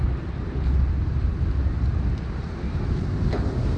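Wind buffeting the camera microphone: a steady, unevenly pulsing low rumble.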